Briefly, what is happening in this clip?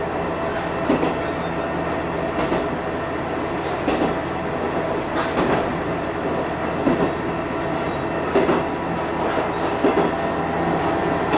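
Diesel railcar running along jointed track, heard from beside the driving cab.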